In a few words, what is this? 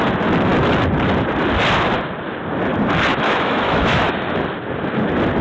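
wind noise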